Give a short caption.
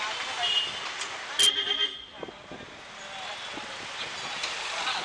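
Busy market-street traffic.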